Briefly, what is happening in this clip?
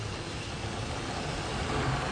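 Model train running on the track.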